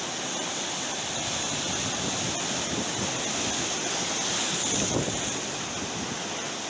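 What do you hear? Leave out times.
Rough sea surf.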